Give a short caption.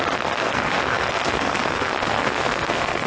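Heavy pouring rain: a steady, even hiss of a dense patter of drops that holds without a break.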